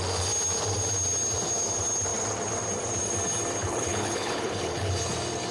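Helicopter flying low across open ground: a steady high whine over a low rumble that swells and fades.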